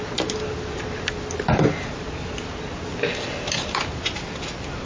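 Light scattered clicks and taps of a plastic spoon and a squeeze bottle against a paper plate while slime is mixed, with one louder thump a little under two seconds in.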